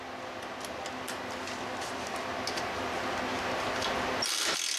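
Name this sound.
cordless drill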